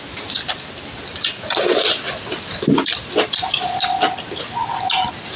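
Close-up eating sounds from a hand-eaten rice meal: scattered lip smacks and mouth clicks while chewing, with a short rustle about one and a half seconds in. Faint bird calls sound twice near the end.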